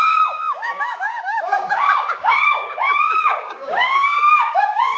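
Several people screaming and shrieking in fright at a prank cockroach, in overlapping high-pitched cries that rise and fall, mixed with laughter.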